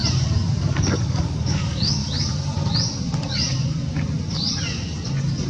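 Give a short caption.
Birds chirping.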